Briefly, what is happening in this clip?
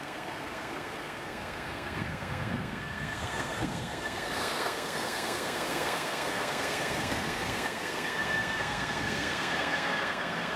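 Boeing 747-400 on final approach: the jet engines' steady rushing roar grows louder through the passage.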